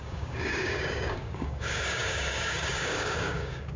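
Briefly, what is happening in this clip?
A person breathing out heavily close to a clip-on microphone: three long, breathy hisses.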